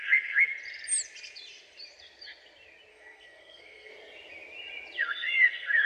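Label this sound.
songbird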